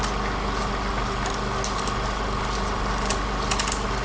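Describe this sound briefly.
16mm film projector running: a steady mechanical whir with a low hum and scattered clicks.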